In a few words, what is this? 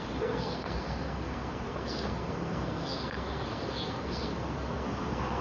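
bird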